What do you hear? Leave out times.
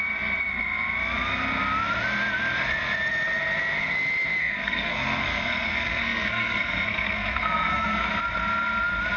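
Onboard sound of a 410 sprint car's V8 engine running in a pack of sprint cars.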